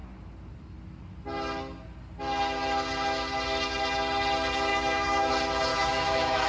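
Diesel freight locomotive's multi-tone air horn over the rumble of the approaching train: one short blast about a second in, then a long blast held to the end, the short-then-long close of a grade-crossing horn signal.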